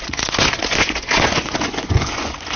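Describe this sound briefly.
Silver foil trading-card packs being torn open and handled, a continuous crinkling and crackling of foil wrappers with sharp tearing sounds and a few louder stretches of crinkling.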